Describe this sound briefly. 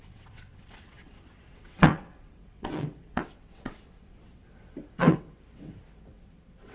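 Scattered short wooden knocks and thuds of old books being pulled from and shifted on a wooden bookshelf.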